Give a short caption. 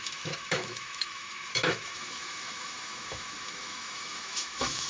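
Fresh tagliatelle and spinach pesto sizzling in a hot frying pan as they are stirred and tossed, with a utensil knocking against the pans.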